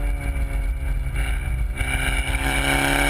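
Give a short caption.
VW Golf R's turbocharged four-cylinder engine through a Borla aftermarket exhaust, accelerating hard on track: the engine note climbs steadily, drops sharply several times as at gear changes.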